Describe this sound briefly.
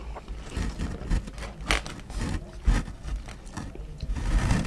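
Close-up chewing of a mouthful of food, with a plastic fork scraping and clicking against a styrofoam takeout container between bites.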